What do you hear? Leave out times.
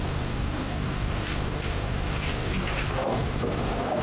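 Small plastic clicks and light scraping as a handheld digital recorder is fitted onto a small tripod, over a steady low hum and hiss.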